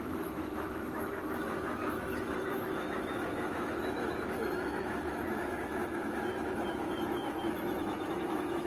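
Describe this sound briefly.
1:20.3-scale model freight train running over hand-laid aluminum track, its wheels clicking steadily on the rails.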